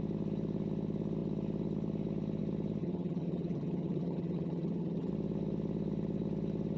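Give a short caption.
Semi truck's diesel engine running steadily under way on a dirt road, heard from inside the cab.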